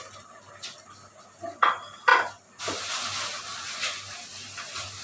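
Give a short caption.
A metal spoon clinks and scrapes against a ceramic plate as sliced bitter gourd is pushed off it into a pot.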